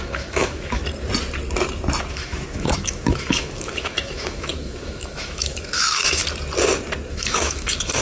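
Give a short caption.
A person chewing food close to the microphone, with irregular crunches and wet mouth clicks, a few of them louder.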